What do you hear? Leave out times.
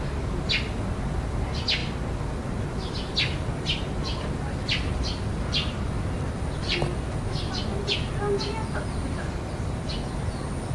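Eurasian tree sparrows chirping.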